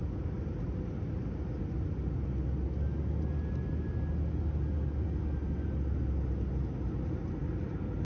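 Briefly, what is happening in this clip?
Airliner jet engine and airflow noise heard inside the cabin by an over-wing window.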